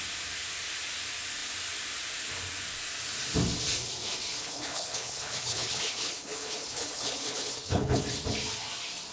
Soundscapes > Indoors
You can hear someone running a bath, that is, filling a bathtub with water. Microphones were placed in the hallway outside the bathroom to capture more ambient sound, and only one microphone was placed directly in the bathroom. However, the single tracks of this are also available.